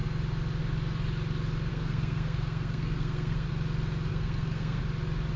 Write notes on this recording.
Village entrance, Nearby train tracks, After the train passes, Pumps, School children's voice, Bird cry